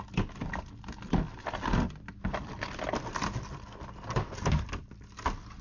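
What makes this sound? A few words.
plastic wrap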